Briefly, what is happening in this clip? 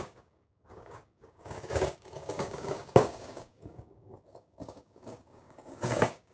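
Cardboard shipping box being handled and worked open by hand: repeated rubbing, scraping and crackling of cardboard and packing, in bursts.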